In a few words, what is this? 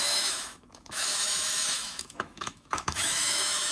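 electric screwdriver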